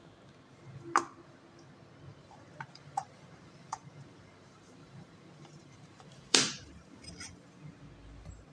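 Plastic LED bulb housing and diffuser dome being handled on a workbench: a scattering of light clicks and knocks, the loudest about six and a half seconds in.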